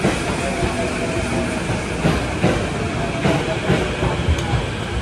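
Tokyo Metro Tozai Line electric train rolling along the platform as it pulls in: a steady rumble of running noise, wheels clacking over rail joints at uneven intervals, and a faint steady whine.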